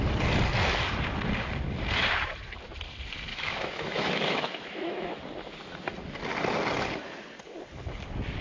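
Wind buffeting the camera's microphone while skiing, with a hissing swish of skis on snow every two seconds or so.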